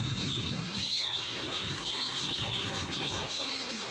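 A flock of small caged birds in a pet shop chirping and twittering all together: a dense, continuous high chatter of many overlapping short calls.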